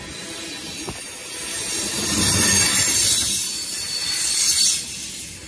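Freight train of tank cars rolling past: a steady rumble of wheels on the rail that swells to its loudest about halfway through. One sharp click comes about half a second in.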